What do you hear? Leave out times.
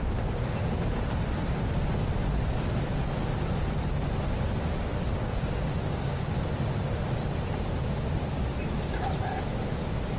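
Steady low rumble of wind on the microphone.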